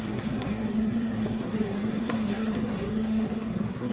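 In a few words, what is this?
raw chicken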